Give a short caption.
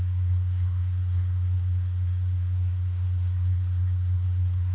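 A steady low-pitched hum with no change in level or pitch, and nothing else of note.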